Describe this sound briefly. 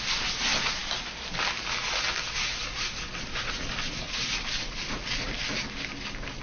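A rag scrubbing a glass grinding slab with quick back-and-forth rubbing strokes, wiping off oily pigment paste.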